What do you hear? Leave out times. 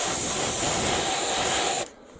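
Airbrush hissing as it sprays primer, in bursts.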